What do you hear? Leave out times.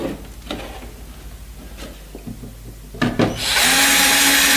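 Scattered clicks and knocks of plastic TV panel parts being handled and the back cover being fitted.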